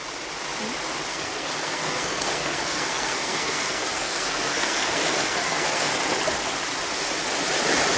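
Sea surf: waves breaking and washing in a steady noise that slowly grows louder toward the end.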